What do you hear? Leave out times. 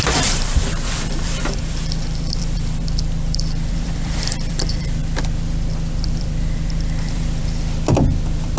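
Opel Vivaro's 1.9 CDTI four-cylinder turbodiesel running steadily, its pitch not changing. A few sharp clicks or knocks sound over it.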